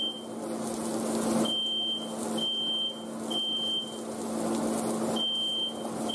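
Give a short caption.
Home smoke alarm going off, set off by smoke from the grilling meat.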